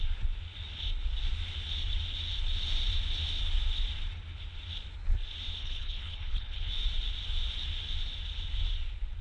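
Wind buffeting the camera microphone of a mountain bike descending a dirt downhill trail, a heavy steady rumble, with the bike's tyres and frame rattling over gravel and a high hiss that drops out briefly twice.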